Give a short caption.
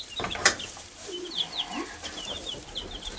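A brood of Wyandotte bantam chicks peeping continuously, many high chirps overlapping, with a few sharp knocks.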